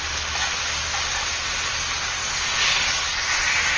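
Pork belly pieces sizzling in hot caramelized sugar and garlic in a stainless steel wok: a steady hiss that flares up about three seconds in and again near the end as more pieces go into the pan.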